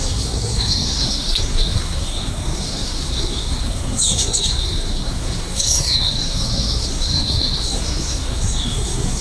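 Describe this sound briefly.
Small birds chirping and singing over a steady low rumble of outdoor noise.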